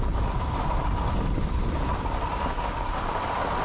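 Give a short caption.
Skis sliding over the snow on a downhill run, with wind rushing over the microphone.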